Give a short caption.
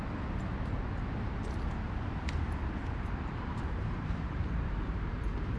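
Steady city road traffic noise: cars and buses running past.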